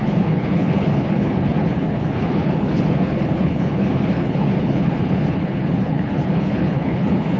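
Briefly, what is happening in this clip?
Cab sound of a Volvo FH truck with its 13-litre six-cylinder diesel cruising on the motorway: a steady low engine drone mixed with road noise.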